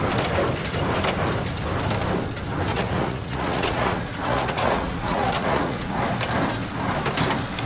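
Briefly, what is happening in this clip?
Tractor engine running under load while driving a Ford small square baler, the baler's plunger knocking in a steady rhythm as it packs hay into bales.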